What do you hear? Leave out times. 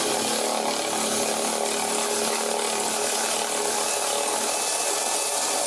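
Pneumatic air ratchet spinning out fender bolts: a short run.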